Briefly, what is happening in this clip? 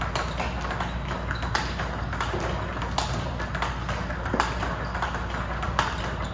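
Table tennis drill against a ball-feeding robot.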